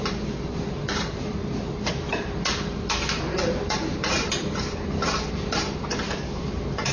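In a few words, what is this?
spoon on pan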